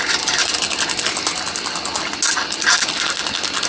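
Small screwdriver turning out the screws of the micro SD card cover on a plastic camera housing: a quiet run of rapid light ticks and scrapes, with a couple of sharper clicks about two and a half and three seconds in.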